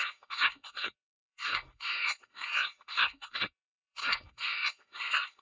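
A monkey calling: quick series of short, high calls in bursts of several, with brief pauses about a second in and again near three and a half seconds in.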